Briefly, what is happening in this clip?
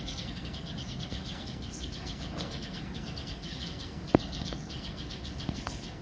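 Outdoor ambience of high chirring calls repeated in short bouts.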